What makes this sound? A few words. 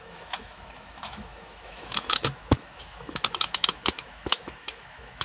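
clicking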